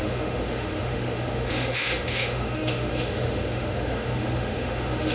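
Aerosol lace adhesive spray can hissing in a burst about half a second long a little over a second in, then a second short burst just after, over a steady low hum.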